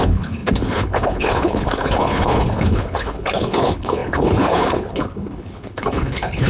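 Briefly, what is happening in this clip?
Livestock being fed and tended in a wooden barn.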